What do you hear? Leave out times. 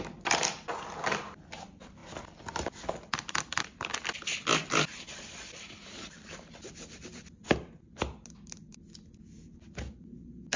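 Close-up handling of a padded makeup case and its contents.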